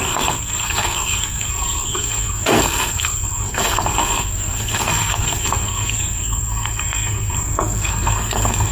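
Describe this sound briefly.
A steady high-pitched insect drone, with the rustle of leaves and scattered sharp snaps of jungle undergrowth being cut and broken with a machete and underfoot.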